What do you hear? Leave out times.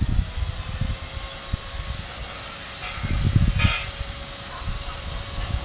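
Wind buffeting the microphone in uneven gusts.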